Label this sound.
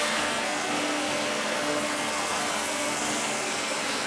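car engine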